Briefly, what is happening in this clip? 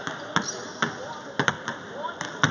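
Basketballs bouncing on the court during a team practice, many sharp, irregular bounces overlapping from several balls at once, with voices in the background.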